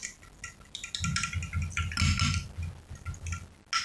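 Small metal spoon stirring thin gram-flour batter in a glass bowl, giving light, irregular clinks and ticks against the glass, the loudest about two seconds in.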